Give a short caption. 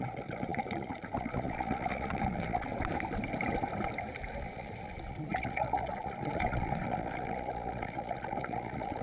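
Scuba regulator breathing heard underwater through a GoPro Hero's waterproof housing.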